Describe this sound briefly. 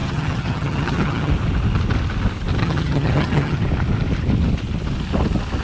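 Wind buffeting the camera microphone over a steady low rumble of mountain bike tyres rolling down a rough dirt trail, with occasional knocks and rattles from the bike over bumps.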